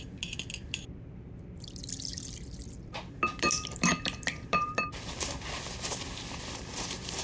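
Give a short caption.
Kitchen food-prep sounds in several short segments: ingredients poured into bowls.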